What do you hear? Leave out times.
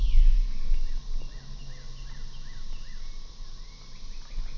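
A steady insect drone with short bird chirps.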